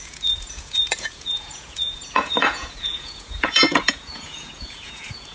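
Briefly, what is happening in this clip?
Steak sizzling faintly on the hot steel of an old military folding spade over embers, with soft handling noise.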